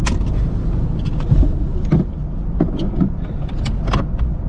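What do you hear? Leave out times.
Scattered small clicks, knocks and rattles of things being handled inside a stationary car, over a steady low rumble.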